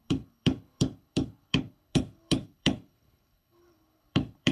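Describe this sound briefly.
Hammer driving a hickory wedge into the top of a cocobolo axe handle to lock the Damascus axe head on.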